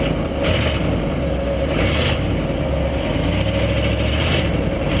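Truck engine running under throttle, surging in several short bursts of revving as the truck tries to pull away through snow; it is stuck and does not get moving.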